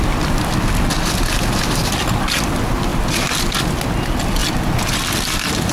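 Cooking over an open wood fire: scattered crackles and a few sharp clicks, heaviest around the middle and near the end, over a steady low rumble.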